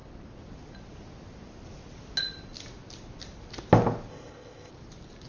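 Glass jar of foil-wrapped chocolate eggs being handled: a short glassy clink a little over two seconds in, a few light clicks and rustles, then a heavy thud as the jar is set down on a wooden table about four seconds in. Faint paper rustling follows.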